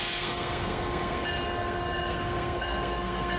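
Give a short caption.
An approaching diesel-hauled train.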